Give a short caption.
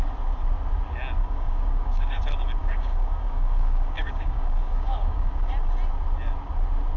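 Loud, steady low rumble of a car's engine and tyres heard inside the moving car's cabin.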